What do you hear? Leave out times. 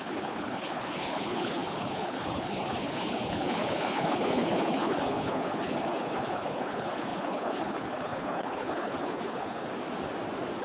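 Small ocean waves breaking and washing up over sand and rocks.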